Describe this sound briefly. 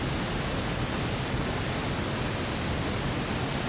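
Steady, even hiss of a Cessna 172's engine and propeller running at taxi power, heard from inside the cabin.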